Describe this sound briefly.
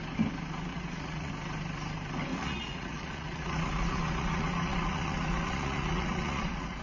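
JCB 3DX backhoe loader's Kirloskar diesel engine running steadily while the backhoe digs, with a few sharp clanks along the way.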